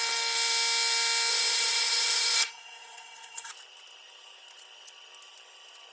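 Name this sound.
buzzer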